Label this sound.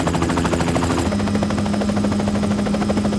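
helicopter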